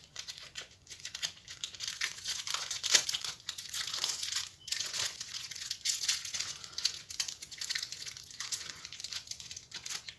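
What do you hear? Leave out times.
Irregular crinkling and rustling close to the microphone.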